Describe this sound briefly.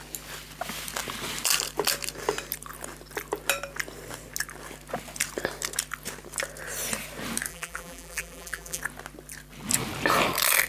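Crisp fuchka (pani puri) shells crunching and being chewed, with sharp crackles of the thin fried shells breaking.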